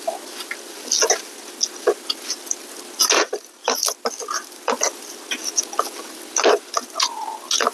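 Eating sounds of people chewing: scattered short smacks and clicks from mouths and fingers working rice, over a faint steady hum.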